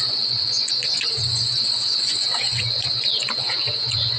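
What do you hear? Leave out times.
A steady high-pitched insect chorus, with faint scattered clicks over it.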